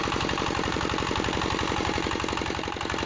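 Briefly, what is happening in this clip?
Single-cylinder diesel engine of a two-wheel walking tractor running steadily with a rapid, even chugging while its reversed cage wheels churn through a heap of dry cement, sand and gravel.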